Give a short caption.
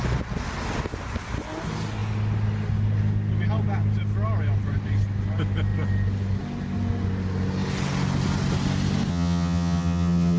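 MG Midget's Rover K-series four-cylinder engine heard from the cockpit, running at steady revs.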